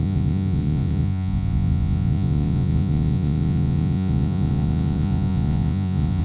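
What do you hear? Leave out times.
Triumph Speed Twin's parallel-twin engine and exhaust on the move, heard close to the silencer.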